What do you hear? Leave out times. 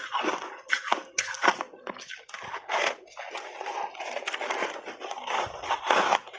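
Ice blocks dusted with matcha powder being bitten and chewed close to the microphone. Sharp separate crunches come first.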